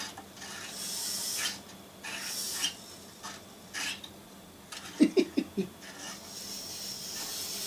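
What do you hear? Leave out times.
A cat rubbing its head and face against a man's hair and beard close to the microphone: irregular scratchy rubbing strokes.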